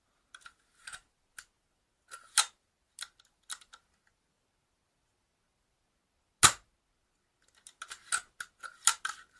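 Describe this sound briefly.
Tokyo Marui VSR-10 spring-powered bolt-action airsoft rifle mechanism being worked by hand.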